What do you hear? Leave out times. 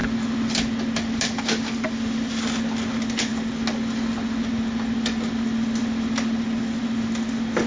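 Scattered light clicks and taps of hard parts being handled as a 100mm electric ducted fan unit is seated in a model jet's engine nacelle.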